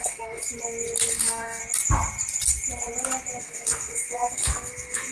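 Eggshell of a boiled balut duck egg cracking in short sharp clicks as it is peeled by hand. A steady high insect trill runs underneath.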